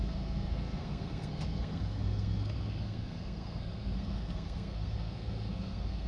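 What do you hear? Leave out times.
Semi truck's diesel engine running with a steady low rumble.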